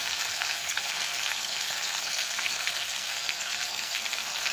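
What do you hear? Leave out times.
Curd-marinated boneless chicken sizzling as it fries in hot butter and oil in a kadai.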